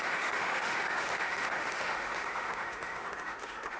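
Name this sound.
applause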